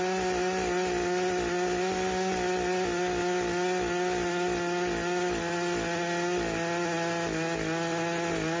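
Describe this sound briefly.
Large two-stroke chainsaw mounted on a chainsaw mill, running at full throttle while ripping a log lengthwise.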